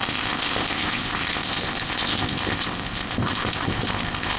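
Coconut-crusted wahoo bites frying in a pan of very hot oil: a steady sizzle with a dense crackle of small pops.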